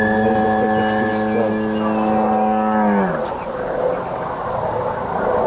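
Electric motor and propeller of a scale RC glider running at a steady high pitch, then cut about three seconds in, the pitch sliding down as the propeller winds down. A faint rushing noise follows, swelling near the end.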